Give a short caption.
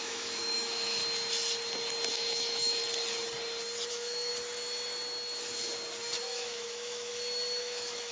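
Vacuum cleaner running with a steady, high motor whine as its hose and crevice nozzle suck over car carpet and seat fabric, with a few brief knocks of the nozzle against the interior.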